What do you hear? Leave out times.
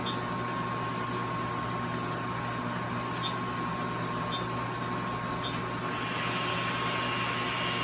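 Vertical machining center running with a steady hum and a held tone, with a few short faint chirps.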